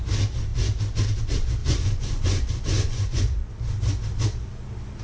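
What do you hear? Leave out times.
Raw potato being grated on a hand-held stainless steel grater standing in a metal bowl: quick, even scraping strokes in a long run, broken by a few short pauses. A steady low hum sits underneath.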